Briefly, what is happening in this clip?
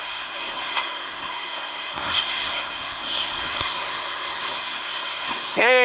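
Steady rushing of fast-moving river water over a shallow riffle.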